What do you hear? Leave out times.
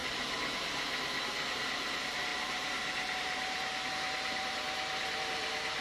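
Sawmill band saw running steadily, its blade cutting lengthwise through a large squared teak block on the log carriage.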